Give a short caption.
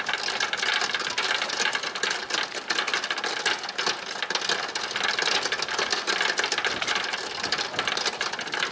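A steady, fast mechanical rattle that goes on without a break.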